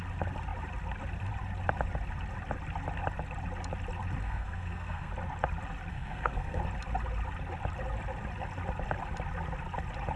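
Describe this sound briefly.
Muffled, steady low rumble of flowing river water recorded by a camera underwater, with occasional knocks and clicks.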